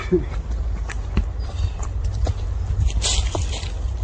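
A few dull thuds of strikes and kicks landing on padded focus mitts, with shuffling footsteps on leaf-covered ground, over a steady low rumble of wind on the microphone.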